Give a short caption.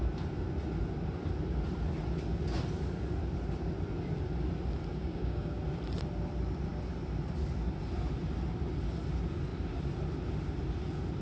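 Hankyu train's passenger doors opening at a station stop: a sharp click.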